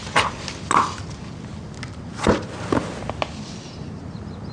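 A handful of short, sharp taps and rustles of paper being handled, as a sheaf of story pages is leafed through. The two loudest come about a second in and about two and a half seconds in.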